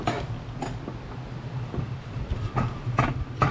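Mountain coaster sled running along its metal rail track: a steady low rumble from the wheels, with about five sharp clacks.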